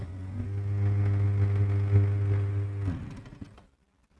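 Industrial single-needle sewing machine stitching a seam in shirt fabric: a faint steady motor hum that starts about half a second in and runs for about two and a half seconds, then winds down and stops about three seconds in.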